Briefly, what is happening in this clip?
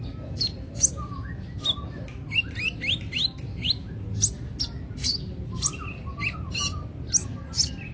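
Male sunbird (kolibri ninja) singing: a long, rapid run of short, high, sharp chirps and twitters, with a steady low hum underneath.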